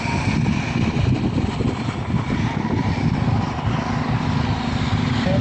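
A vintage car engine running with a low, uneven rumble. About five seconds in, a louder, steadier engine idle cuts in abruptly.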